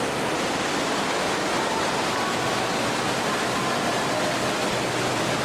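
Steady rush of water pouring over a four-foot man-made dam on an underground river.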